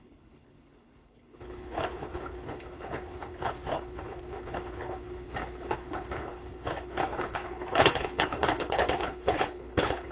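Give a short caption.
Glass jars clinking and knocking against a stainless steel pot and metal tongs as they are lifted out and set on a drying rack, over a steady hum.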